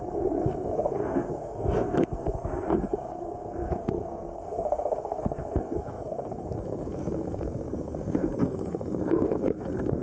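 Muffled underwater rumbling and gurgling heard through a submerged camera, with scattered clicks and scrapes as a gloved hand stirs sand and small shells on the riverbed.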